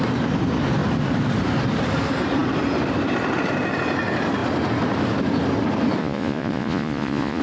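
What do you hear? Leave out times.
Double-stack intermodal container train rolling past: a steady rumble of steel well-car wheels on rail with faint high squeals now and then.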